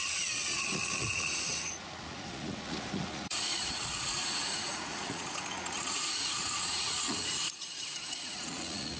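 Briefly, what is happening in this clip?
Large spinning reel ratcheting under the strain of a hooked tarpon.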